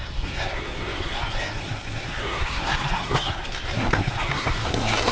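Small waves lapping in shallow lake water, with irregular splashes from about two and a half seconds in as a boxer dog bites at the water.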